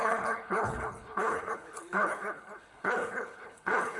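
A person imitating a dog barking into a microphone with hands cupped over the mouth: about six barks, one roughly every three-quarters of a second.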